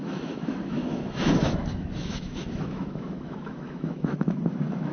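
Wind buffeting the microphone over small waves lapping against a boat's hull, with a louder rush about one and a half seconds in and a few light knocks near the end.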